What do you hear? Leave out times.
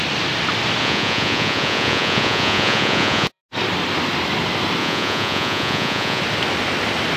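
Steady rush of muddy floodwater running through landslide rubble.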